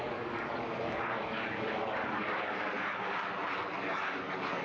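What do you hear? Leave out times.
JF-17 Thunder fighter's single Klimov RD-93 turbofan at high power as the jet manoeuvres overhead, a steady jet rush whose pitch sweeps up and down as the aircraft moves.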